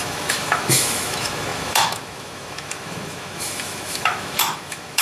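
Sharp metal clinks and taps from parts and tools being handled in a car's engine bay during distributor fitting. Several scattered clicks, the loudest about one and a half seconds in, with a quick run of taps near the end.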